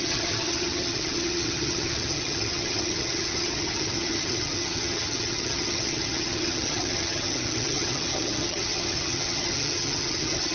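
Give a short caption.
Steady drone of workshop machinery running.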